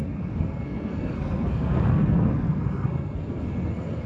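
Fighter jet flying a display, its engine noise heard as a loud rumble that swells about two seconds in and then slowly fades.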